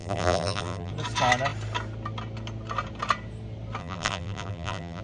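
Loose bolts, nuts and washers clinking as a hand rummages through them in a small cardboard hardware box, with the steel frame pieces of a Rabaconda tire changer knocking and clanking as they are handled. A steady low hum runs underneath.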